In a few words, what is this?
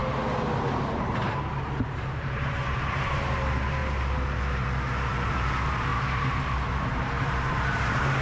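traffic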